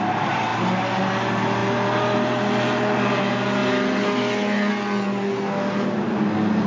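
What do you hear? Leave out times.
Several compact stock race cars' engines running at racing speed together, a steady, loud engine drone. Pitches overlap and drift up and down as cars pass.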